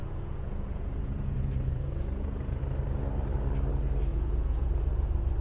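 Low, steady engine hum from an unseen engine, growing louder over several seconds and easing slightly near the end.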